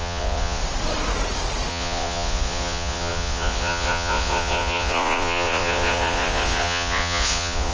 Hayashi, Ritto City, Shiga Prefecture, Japan - Great Cormorants Nesting
Great cormorant colony along a river in rural Japan. Recording ends at 13:00 as a distant factory siren announces the end of lunch break. Recorded with EM172 stereo mics attached to a large tree, Sony ECM M10 recorder.